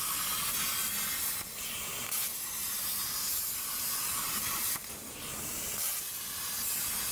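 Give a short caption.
CNC plasma cutter's torch arc cutting 2 mm galvanized sheet.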